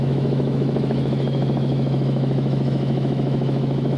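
Aircraft engine and propeller running steadily, heard from on board: a loud, even drone over a constant low hum, with no change in pitch.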